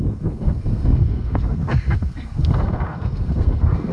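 Wind buffeting the microphone in a low, uneven rumble.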